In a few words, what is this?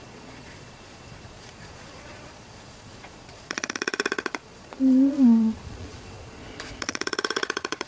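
toucan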